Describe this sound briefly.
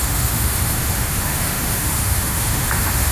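Steady rumble of road traffic on the street below, with birds chirping high over it.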